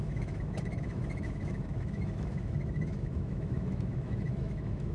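Steady engine and road rumble of a Peugeot 106 being driven, heard from inside the cabin: a deep, even drone with no change in pace.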